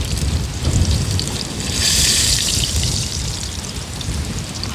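Hot oil frying in an open pot, a steady sizzle that swells into a louder burst of sizzling about two seconds in. A low wind rumble on the microphone runs under it.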